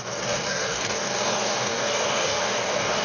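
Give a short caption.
Vertical bandsaw running, its blade cutting through a thin aluminum sheet: a steady rasping screech over the saw motor's hum. It eases off briefly a few times as the sheet is steered along the cut line.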